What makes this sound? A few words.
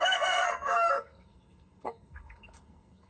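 rooster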